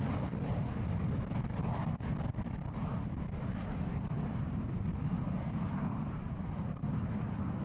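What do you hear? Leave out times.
F-16 fighter jets' single turbofan engines on take-off.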